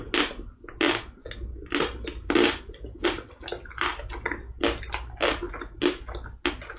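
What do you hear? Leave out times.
Biting and chewing a Magnum ice cream bar, close to the microphone: its crisp chocolate shell cracks and crunches between the teeth along with softer, wet chewing of the ice cream.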